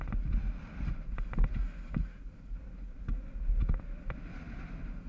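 Wind buffeting the microphone of a mountain bike riding downhill on a loose dirt track, with tyre noise and a scatter of sharp, irregular clicks and rattles from the bike jolting over bumps.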